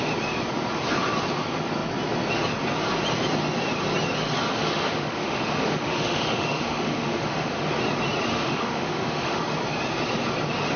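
Steady road and wind noise from a vehicle driving at highway speed in strong wind, with a faint high whistle that wavers in pitch.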